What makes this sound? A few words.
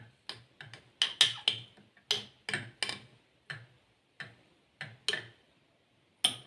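spoon stirring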